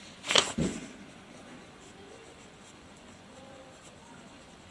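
Pen writing on paper: faint scratching strokes, a few more distinct ones in the first second, then very quiet.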